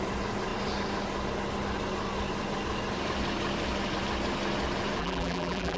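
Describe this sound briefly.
Steady low mechanical hum with a few constant tones, even in level throughout.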